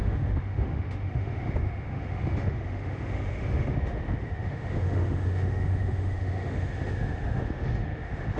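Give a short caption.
Small motorbike engine running steadily while riding along a street.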